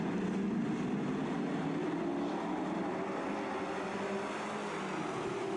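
A pack of dirt-track race trucks running hard together, many engines at high revs overlapping, their pitch drifting up and down as they go through the turn.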